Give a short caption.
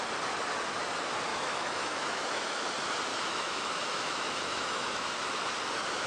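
Fountain with rows of vertical water jets splashing steadily into its basin, an even rushing of falling water.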